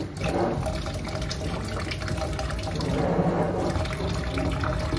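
Tap water running steadily and splashing as a baby's face is washed under it.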